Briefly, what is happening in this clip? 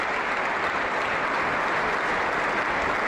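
Large audience applauding.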